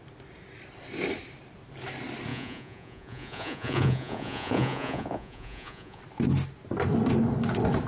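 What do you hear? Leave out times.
A desk drawer being opened and rummaged through.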